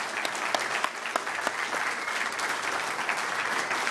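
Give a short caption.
Audience applauding steadily, many hands clapping at once, as a speaker is welcomed to the stage.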